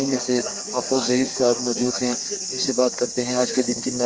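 A man speaking, over a steady high hiss.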